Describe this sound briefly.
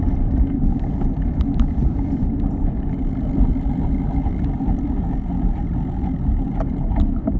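Steady low wind rumble on the microphone of a camera riding along on a moving bike, mixed with road noise.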